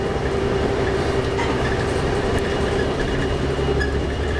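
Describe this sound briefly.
Cabin sound of a 2011 New Flyer D60LFR articulated diesel bus on the move, with its Cummins ISL9 engine and Allison B500R automatic transmission.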